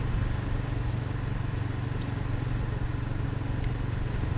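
Motorcycle engine running steadily while riding at an even road speed, heard from the rider's seat, with steady road and wind noise.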